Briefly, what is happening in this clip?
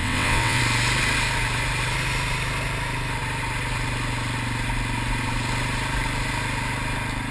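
ATV engine running under way, its revs rising and falling.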